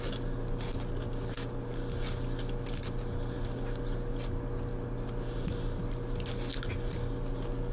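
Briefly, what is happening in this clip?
Close-miked chewing of fried lumpia, with crunching and scattered sharp mouth clicks over a steady low hum.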